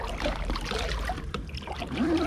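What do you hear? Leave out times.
Water splashing and lapping around a float tube, with scattered clicks and knocks from handled fishing gear over a steady low rumble.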